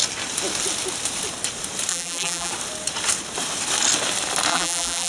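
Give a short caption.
Rustling and crackling of bushes and grass as an African elephant feeds close by, with many small snaps and crunches of vegetation.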